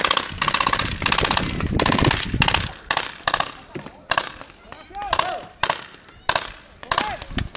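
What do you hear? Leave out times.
Paintball markers firing.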